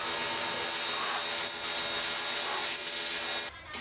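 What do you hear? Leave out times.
Pressure washer running, its pump motor humming steadily under the hiss of the water jet as it washes down the brake drum and a removed wheel.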